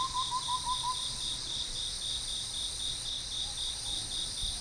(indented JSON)
{
  "title": "中路坑, 埔里鎮桃米里 - Bird calls",
  "date": "2015-06-14 06:58:00",
  "description": "Early morning, Bird calls, Croak sounds, Dog chirping",
  "latitude": "23.95",
  "longitude": "120.92",
  "altitude": "525",
  "timezone": "Asia/Taipei"
}